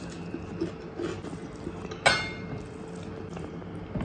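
Eating by hand from ceramic plates: soft hand and mouth sounds, with one sharp ringing clink against a plate a little over two seconds in, over a faint steady hum.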